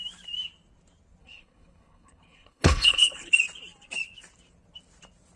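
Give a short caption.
Repeated high, wavering whistle-like chirps.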